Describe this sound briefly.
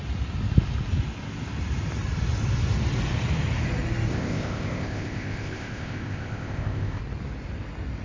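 Steady rain with the hiss of traffic on a wet road.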